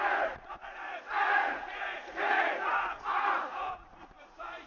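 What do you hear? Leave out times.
A team of teenage footballers in a huddle shouting a chant together.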